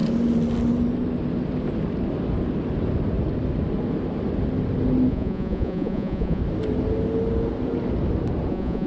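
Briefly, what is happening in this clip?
Wind rushing on the microphone over open water.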